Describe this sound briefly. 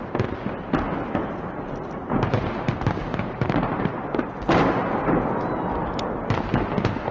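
Fireworks display.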